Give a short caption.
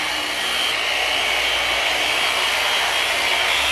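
Corded dual-action polisher with a 4-inch pad running on the painted clear coat of a motorcycle fuel tank, buffing in scratch remover: a steady whir with the pad rubbing the paint.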